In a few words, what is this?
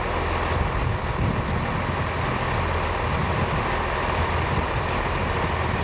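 train engine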